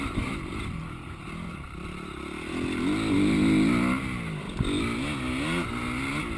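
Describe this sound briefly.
Motocross dirt bike engine revving up and falling off again and again as it is ridden around a dirt track, with a few sharp knocks.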